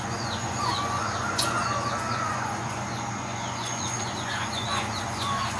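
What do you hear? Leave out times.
Small birds chirping in quick, repeated high notes over a steady low hum, with a few scattered clicks.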